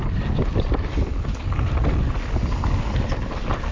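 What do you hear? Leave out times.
Wind rushing over the microphone of a mountain bike ridden fast downhill, with the tyres rolling over dirt and a steady scatter of rattles and knocks from the bike over rough ground.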